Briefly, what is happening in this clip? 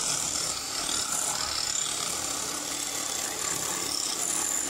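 Electric hand mixer running steadily, its beaters churning chocolate cake batter in a glass bowl.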